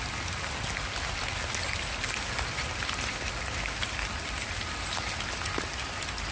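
Rain falling on wet pavement: an even hiss dotted with sharp ticks of single drops, over a low rumble.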